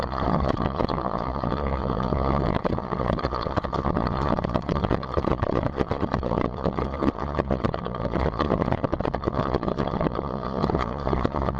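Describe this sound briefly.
Mountain bike riding fast down a dirt trail: knobby tyres rolling over dirt and leaves in a steady rough rumble, with the bike's frame and chain rattling in many small clicks and knocks.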